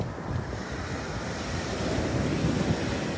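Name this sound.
ocean waves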